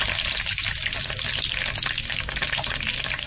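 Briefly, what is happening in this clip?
Whole cumin, nigella, fenugreek and mustard seeds sizzling in hot oil in a pan.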